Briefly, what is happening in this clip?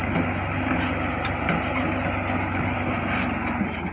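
Tractor diesel engine running steadily under load as it pulls a seed drill through ploughed soil.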